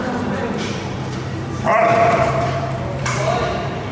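A dog gives one loud, sudden call about two seconds in. The call holds a clear tone that fades away over about a second and a half.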